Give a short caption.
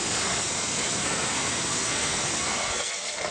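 Handheld power tool cutting into a car's steel bodywork.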